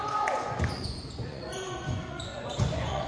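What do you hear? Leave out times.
Basketball bouncing on a hardwood gym floor amid players' and spectators' voices, echoing in a large gymnasium.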